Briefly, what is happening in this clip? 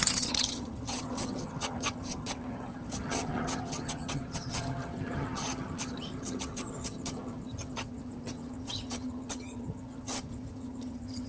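Steel cleaver blade being rubbed over a wet sharpening stone: irregular metallic scraping and clinking as the blade is worked back and forth.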